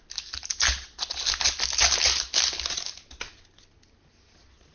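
Wrapper of a Select football card pack being torn open and crinkled by hand, crackling for about three seconds and then dying down to faint rustling as the cards come out.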